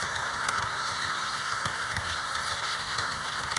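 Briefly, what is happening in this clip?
HO scale model train, a Roco Siemens Taurus locomotive hauling a 16-car consist, running along the track: a steady rolling hum with many irregular small clicks and rattles from the wheels on the rails.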